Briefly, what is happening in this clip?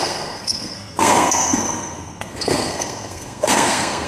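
Badminton singles rally.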